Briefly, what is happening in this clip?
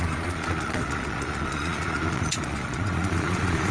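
Steady engine and road noise heard from inside a moving vehicle, with scattered rattles and clicks from the cabin.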